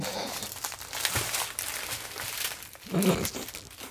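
Plastic packaging crinkling loudly and unevenly as a bundle of small plastic bags of diamond-painting drills is pulled out of its clear plastic wrap and handled. The sound starts abruptly just after the beginning.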